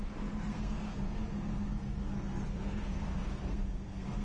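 Coach bus driving at speed, heard from inside the cab: steady engine drone with a low hum, over road and wind noise.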